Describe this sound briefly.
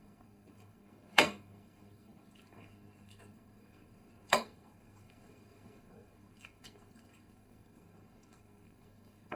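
Metal fork and spoon clinking and tapping against a shared plate of rice and stew: sharp clicks at irregular intervals.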